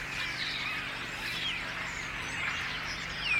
Sachsenbrücke, Pirna, Deutschland - stare in a blackberry hedge
a swarm stare in a blackberry hedge on the Elbe cycle path near Pirna.
Cyclists and inlinskater pass by, on the Elbe comes a motorboat.
Zoom H3 Recorder